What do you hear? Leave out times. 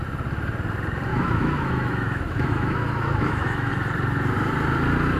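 Motorcycle engine running while being ridden on a wet road.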